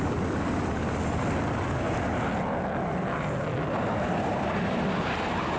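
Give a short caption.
Military aircraft engines running loud and steady without a break.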